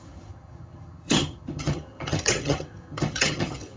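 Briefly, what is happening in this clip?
Sewing machine starting to stitch in short, uneven starts.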